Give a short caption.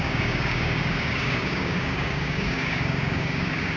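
Steady low rumble with a hiss over it, unchanging throughout.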